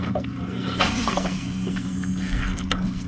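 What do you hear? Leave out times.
Jon boat motor humming steadily at low speed.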